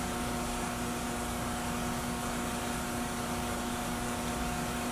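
Steady electrical or mechanical hum with a constant low tone, unchanging throughout: room tone.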